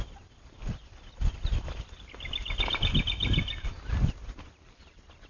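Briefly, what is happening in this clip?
Footsteps on a stony dirt track, with the grass being brushed.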